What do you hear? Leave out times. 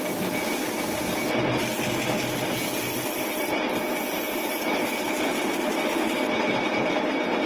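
Sandpaper pressed against the clutch friction face of an engine flywheel as it spins in a lathe, a steady rasping hiss with the lathe running underneath. It is smoothing the freshly machined face.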